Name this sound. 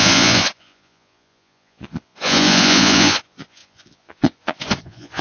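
drill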